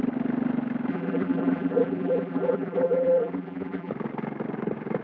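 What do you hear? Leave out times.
Boat motor running steadily.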